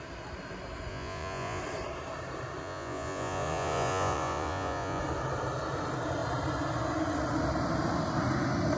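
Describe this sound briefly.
Turbine engine of a Sebart Avanti S 2.2 m model jet running as it taxis: a steady rush with a high whine above it, growing louder as the jet comes closer.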